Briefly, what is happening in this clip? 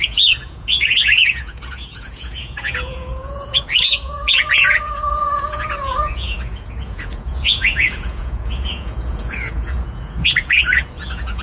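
Red-whiskered bulbul singing.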